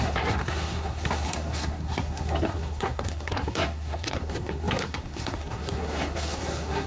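Brown masking paper crinkling and rustling in irregular crackles as it is pressed and smoothed by hand against a car body, over a steady low hum from a shop fan.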